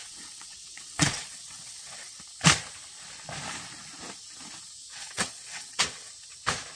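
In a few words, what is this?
vegetation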